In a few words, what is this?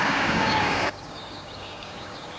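vehicle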